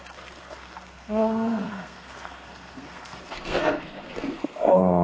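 Steady rush of river water, with a man's short hum about one and a half seconds in and a loud drawn-out vocal sound near the end.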